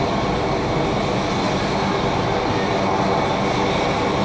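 AgustaWestland AW139 rescue helicopter running on the ground before lift-off: its twin turbine engines and rotors make a steady, unchanging sound, with a high whine over the rotor noise.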